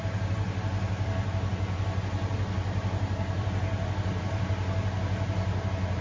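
Cessna 172P's four-cylinder Lycoming engine and propeller heard from inside the cabin in flight: a steady, loud drone with a rapid, even throb.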